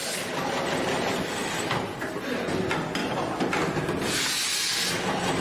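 Automatic ribbon-cable cut, strip and crimp machine running: steady mechanical clatter, with hissing bursts of compressed air from its pneumatic cylinders, one at the start and another about four seconds in.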